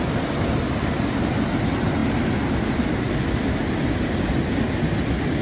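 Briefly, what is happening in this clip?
Rain-swollen floodwater of the Cariús River pouring over a dam spillway and rushing over rocks in a loud, steady rush.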